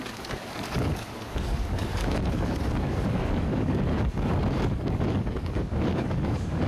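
Wind buffeting the camcorder's microphone: a loud, low rumble that thickens about half a second in, with scattered knocks from the camera being handled on the move.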